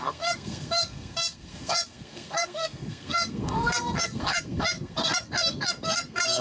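Nesting geese honking over and over, the calls coming thicker and overlapping from about halfway, with a longer, lower call near the end: the birds are disturbed by a person close to their nests.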